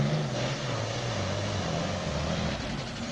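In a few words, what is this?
tractor engine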